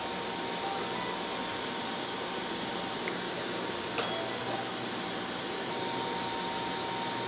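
A steady hiss with a faint, thin, steady whine under it, and a couple of faint clicks in the middle.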